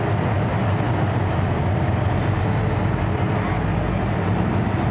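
Engine of an Outlaw 4x4 pulling truck idling steadily while the truck sits hooked to the sled, a continuous low rumble with no revving.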